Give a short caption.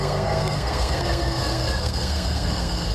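Late Model stock car's V8 engine running hard at race speed, heard from a camera mounted on the car, with wind and road noise.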